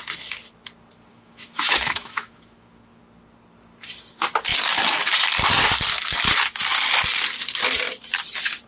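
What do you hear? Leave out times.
Small plastic building bricks and minifigure parts clattering and rattling onto a hard tabletop in several bursts of clicks.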